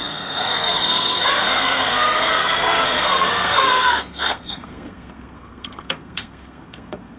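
Cordless drill-driver spinning a screw-in stud into a shoe's rubber sole: one run of about four seconds with a steady high whine, its pitch wavering under load as the stud seats. Then two brief blips of the motor and a few sharp clicks.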